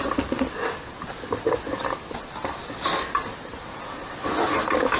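Scattered light knocks and handling clatter, with sharper taps about three and five seconds in.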